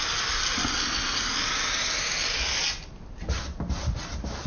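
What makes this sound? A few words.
aerosol spray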